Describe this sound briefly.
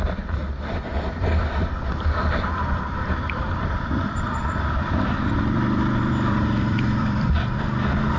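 ATV engines running.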